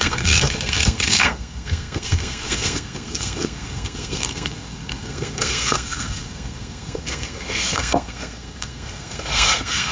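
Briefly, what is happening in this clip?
Clear plastic cellophane packets crinkling and stacks of small paper cards and memo sheets rustling and flicking as they are handled and leafed through.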